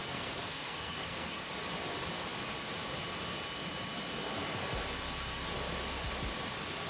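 Active 1.0 electric pressure washer spraying: a steady, loud hiss of the water jet with a thin steady whine above it. A low hum comes in about four and a half seconds in.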